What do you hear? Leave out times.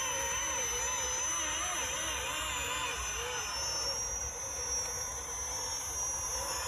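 Electric motor and gearbox of a radio-controlled 6x6 Magirus Deutz scale trial truck whining as it crawls, the pitch wavering up and down with the throttle.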